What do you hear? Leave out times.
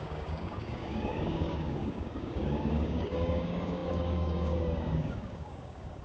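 Outboard motor revving in reverse, backing a small boat off its trailer.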